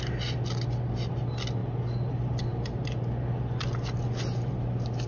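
Scissors snipping through folded construction paper in short, irregular cuts, over a steady low hum.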